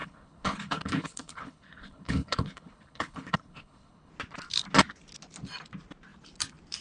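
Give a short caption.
Plastic Lego bricks clicking and clattering as they are snapped together and set down on a hard tabletop. The clicks are short and sharp and come in quick irregular runs with brief pauses.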